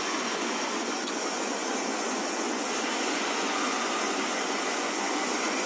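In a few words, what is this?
knitting machine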